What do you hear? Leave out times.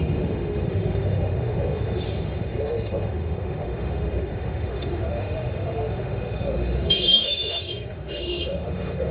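Street-side background din of indistinct voices and traffic.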